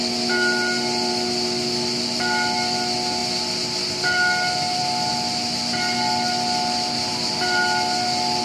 Saintes-Maries-de-la-Mer, Frankreich - Château d'Avignon en Camargue - Ambience 'Le domaine des murmures # 1'
Château d'Avignon en Camargue - Ambience 'Le domaine des murmures # 1'.
From July, 19th, to Octobre, 19th in 2014, there is a pretty fine sound art exhibiton at the Château d'Avignon en Camargue. Titled 'Le domaine des murmures # 1', several site-specific sound works turn the parc and some of the outbuildings into a pulsating soundscape. Visitors are invited to explore the works of twelve different artists.
In this particular recording, you will notice sounds from different works by Julien Clauss, Emma Dusong, Arno Fabre, and Franck Lesbros, the drone of the water pump from the nearby machine hall as well as the sonic contributions of several unidentified crickets, and, last but not least, the total absence of sound from an installation by Emmanuel Lagarrigue in the machine hall.
[Hi-MD-recorder Sony MZ-NH900, Beyerdynamic MCE 82]
14 August 2014, ~14:00